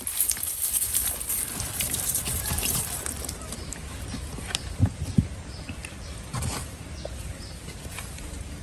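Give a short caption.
Scattered small knocks, rustles and crackles of hands handling soil, roots and a plastic pipe pot, over steady outdoor background noise.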